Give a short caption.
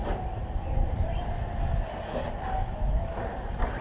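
Radio-controlled short course trucks racing on a dirt track, their motors rising and falling in pitch as they pass.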